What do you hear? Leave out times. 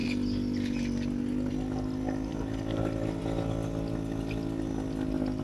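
Small boat engine idling steadily: an even, low mechanical hum, with a few light clicks and rustles from handling gear over it.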